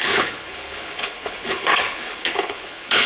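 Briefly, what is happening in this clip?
Pliers and hands working at a monitor's sheet-metal board shield as it is taken apart.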